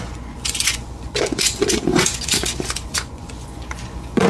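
Spice jars being handled on a kitchen counter: small clicks and scrapes of jars and lids, then a louder knock near the end as a jar is set down.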